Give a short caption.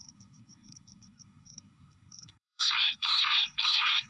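Bush quail calls.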